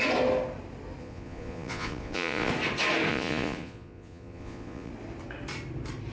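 Fired clay bricks knocking together as they are handled and set on a wall: two sharp, ringing clinks about two and a half and three seconds in, then a few faint taps.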